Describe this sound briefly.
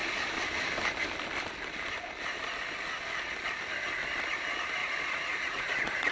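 RC truck driving on a dirt road, its motor and gears whining steadily over the rumble of the tyres on loose dirt.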